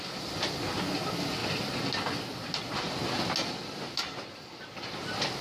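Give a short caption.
Train of passenger coaches rolling slowly past close by, the wheels clicking over the rail joints.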